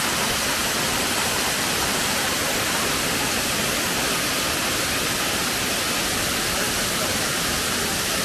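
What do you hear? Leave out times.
A waterfall's water falling and splashing in a steady, even rush that does not change.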